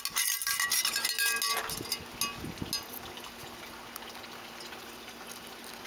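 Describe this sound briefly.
Steady running water, with the microphone being handled.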